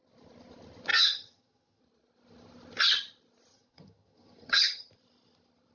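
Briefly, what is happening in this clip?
A dog barking.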